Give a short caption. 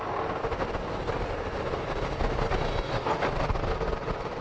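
Hitachi Zaxis 350H hydraulic excavator's diesel engine running under digging load.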